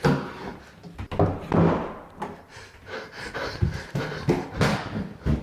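A few scattered thumps and running footsteps of a barefoot person hurrying along a wooden hallway, with panting breaths.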